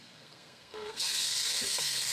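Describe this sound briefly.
Water splashing and sloshing in several irregular bursts.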